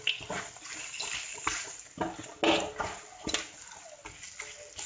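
Ground spice paste frying with a steady sizzle in a wok while a spatula stirs it, scraping and knocking sharply against the pan several times, the loudest knock about halfway through. This is the spice paste being sautéed with galangal and lemongrass until cooked and fragrant.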